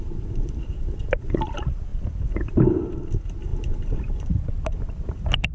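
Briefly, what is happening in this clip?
Underwater sound picked up by a camera in its waterproof housing: a steady low rumble of moving water, with a couple of whooshing swells and a few sharp clicks.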